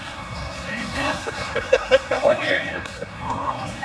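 Players calling out to each other, with two quick knocks of a tennis ball about two seconds in.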